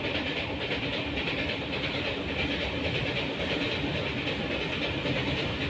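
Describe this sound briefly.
Freight train of open wagons rolling past on the rails, a steady clatter of wheels.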